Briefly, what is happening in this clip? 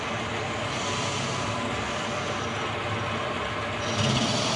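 Metal lathe running and cutting a part, a steady machine hum with light clicks.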